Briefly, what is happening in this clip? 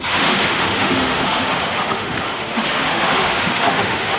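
Buckets of cold maple sap poured into the stainless steel pan of a wood-fired evaporator: four long splashing pours with short breaks between buckets.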